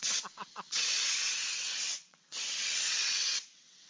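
Compressed-air paint spray gun spraying in bursts: three hisses of about a second each, separated by short pauses.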